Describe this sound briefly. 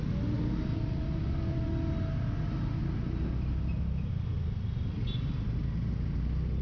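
Road and traffic noise heard from a moving scooter in heavy traffic.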